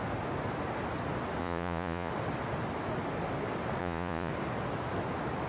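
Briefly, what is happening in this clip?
River water rushing over rocky rapids: a steady, even rush with no pauses or changes.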